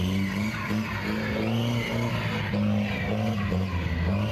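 Off-road jeep engine revving hard, its pitch rising and falling, as the tyres spin and skid on loose dirt.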